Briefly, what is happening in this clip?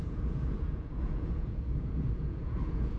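Brief car cabin noise.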